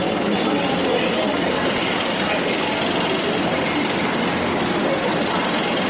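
Loud, steady mechanical noise with an even, rapid texture and no breaks or changes.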